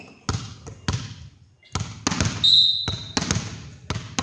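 A volleyball bouncing on a hardwood gym floor, a run of echoing thuds at uneven intervals, with one short, shrill referee's whistle blast about two and a half seconds in.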